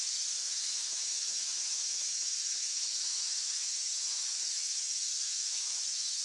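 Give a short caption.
Steady high-pitched shrilling of a summer insect chorus.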